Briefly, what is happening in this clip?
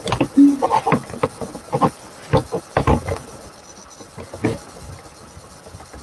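Packaging being handled while a ceramic hair straightener is unboxed: irregular clicks and rustles of plastic and cardboard.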